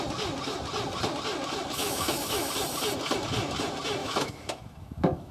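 International Scout 80's four-cylinder engine turned over by its starter motor in a steady rhythmic crank that stops after about four and a half seconds without catching; about two seconds in, an aerosol of brake cleaner hisses into the intake for about a second. A couple of clicks follow near the end. The engine has sat for years, and the owner is sure its ignition points are dirty.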